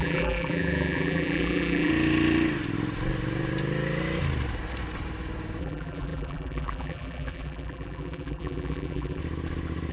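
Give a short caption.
Motorcycle engine, heard from the rider's position.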